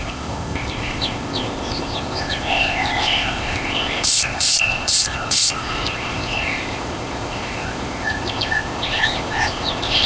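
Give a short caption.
Socket ratchet being worked on the bolts of a van's passenger seat.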